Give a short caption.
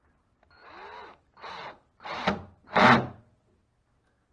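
Black & Decker cordless drill-driver running in short trigger bursts, driving screws into a plywood deck panel.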